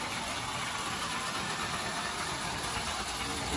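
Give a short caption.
Single-motor Lionel #42 tinplate model electric locomotive running on its track: a steady motor hum with the wheels rattling along the rails.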